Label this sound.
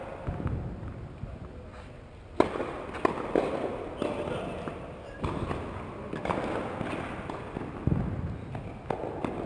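tennis ball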